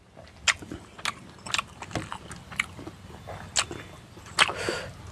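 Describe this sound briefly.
Close-up eating sounds of rice and pork curry eaten by hand.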